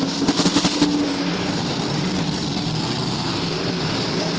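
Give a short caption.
Monster truck's supercharged V8 running loud and revving over the arena floor.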